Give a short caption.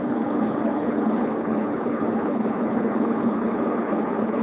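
A DB class 103 electric locomotive runs past, giving a steady running noise with humming tones.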